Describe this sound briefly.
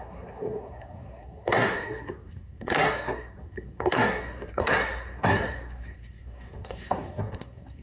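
Silicone pop-it fidget toys being pressed, with sharp clicks and pops, and small plastic pieces knocking on the silicone board.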